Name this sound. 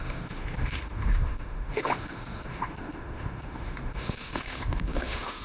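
water splashing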